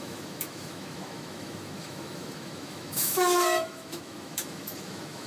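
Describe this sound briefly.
Steady running noise of a moving train heard inside the driver's cab.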